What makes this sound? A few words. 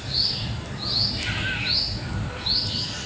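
bird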